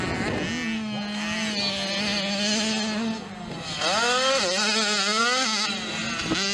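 Small two-stroke mini motocross bike engines revving through the gears. About four seconds in, one bike's engine climbs sharply in pitch and gets louder, then cuts off abruptly.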